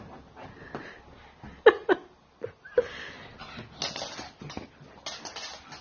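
A pug's short snorting and grunting sounds amid scuffling and rustling on a fabric sofa, with the two loudest sounds close together about one and a half seconds in.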